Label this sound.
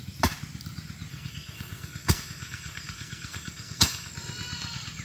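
chopping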